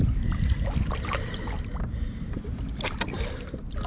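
A hooked striper splashing irregularly at the water's surface beside the kayak as it is brought in, over a low rumble of wind on the microphone.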